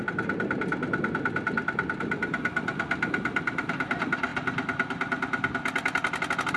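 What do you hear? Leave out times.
Two-wheel walking tractor's single-cylinder diesel engine running with an even, pulsing beat.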